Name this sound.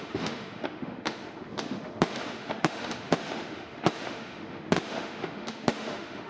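fireworks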